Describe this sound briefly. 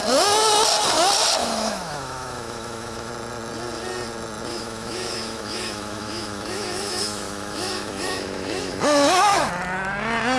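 Radio-controlled cars racing on a dirt track, their motors repeatedly rising and falling in pitch as they speed up and slow down.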